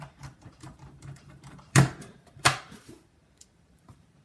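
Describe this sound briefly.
Scattered plastic clicks and knocks of hands fitting and pressing the plastic bottom panel back onto a Dell Latitude E6430 laptop.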